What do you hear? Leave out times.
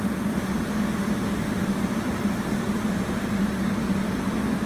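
Seoul Metro Line 1 resistance-control electric train standing at the platform.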